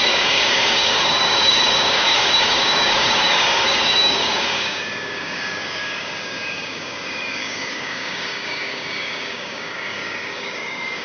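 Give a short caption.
Boeing 767-300 freighter's twin jet engines idling at a standstill, a loud steady rush with a high whine.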